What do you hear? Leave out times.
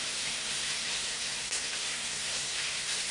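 Spinach frying in a pan on the hob, with a steady sizzle.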